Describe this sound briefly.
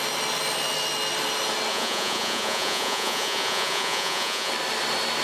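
Table saw running as a pine board is crosscut on a sled.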